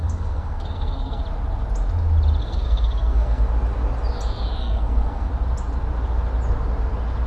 all the mornings of the ... - feb 21 2013 thu
Maribor, Slovenia, 21 February 2013, 07:30